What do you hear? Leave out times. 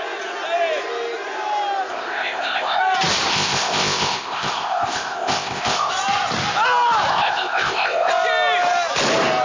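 A large crowd of men shouting as they advance.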